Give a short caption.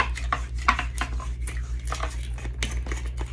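Hands handling a rechargeable flashlight, its battery and plastic packaging over a cardboard box: a run of small clicks, knocks and rustles.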